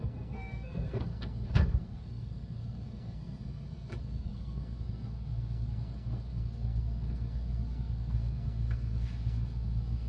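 Steady low hum of an electric local train standing at a station, heard from behind the driver's cab, with a sharp clunk just under two seconds in and a lighter click about two seconds later.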